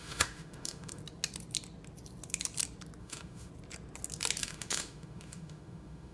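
Clear adhesive tape being peeled off a paper card to free a taped-down coin, crackling and ripping in several short spells, with the paper rustling. It goes quiet about five seconds in.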